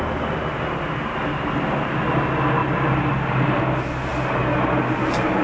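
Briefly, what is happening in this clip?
A loud, steady engine drone with a low hum and a faint high whine that falls slowly in pitch, like an aircraft passing overhead.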